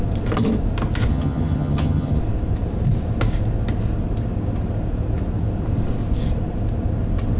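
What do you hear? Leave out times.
Hands handling a paper planner page on a desk: scattered light clicks and taps, with a few brief rustles as the paper is slid and turned.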